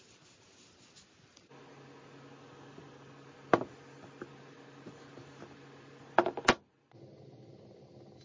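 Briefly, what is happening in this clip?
Soft scraping and rubbing handling sounds.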